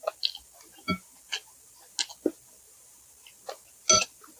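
Eating at the table: scattered soft mouth clicks and small taps. About three and a half seconds in comes one sharp, ringing clink of tableware, the loudest sound, with a smaller clink a little after one second.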